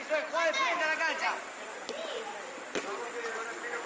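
Two sharp thuds of a football being kicked, a little under a second apart, after a burst of shouting voices.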